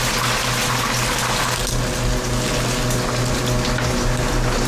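Steady hiss of food cooking in a busy kitchen, over a low, evenly pulsing machine hum, with a few light clicks.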